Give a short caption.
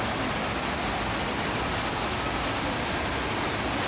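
Indoor waterfall: many thin streams of water falling down a tall planted wall and splashing onto the ground, a steady rush.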